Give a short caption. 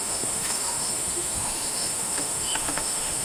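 Insects in the bush.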